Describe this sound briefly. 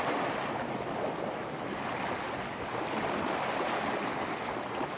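Atlantic Ocean surf.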